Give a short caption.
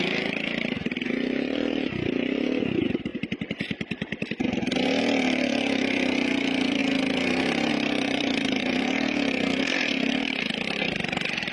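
Small motorcycle engine revving hard under heavy load as it climbs a steep, muddy slope with its rear wheel spinning.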